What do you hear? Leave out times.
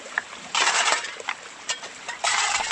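Stones and gravel clinking and scraping against metal in a series of short, irregular bursts, over the steady rush of a stream.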